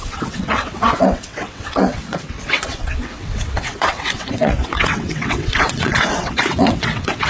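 A pig grunting in short bursts as it eats, over the clicks and crunches of animals munching chopped vegetables.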